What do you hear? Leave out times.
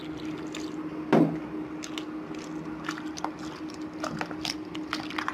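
Hand-kneaded glue slime, activated with powdered detergent, giving scattered small wet clicks and pops as it is squeezed and pulled.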